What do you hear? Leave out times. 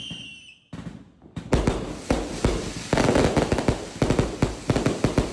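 JSE 399 multi-shot fireworks cake (399 shots, 0.8 to 1.5 inch tubes) firing.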